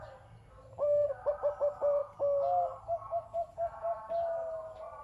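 A zebra dove cooing. From about half a second in it gives a string of short, separate coos, then runs into a fast rattling series of rapid notes, and ends on a longer held coo near the end.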